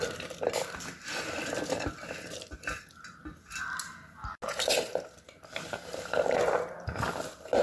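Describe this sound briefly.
Chopped vegetables being scraped by hand off a steel plate into a pressure cooker: soft thuds and rustling scrapes.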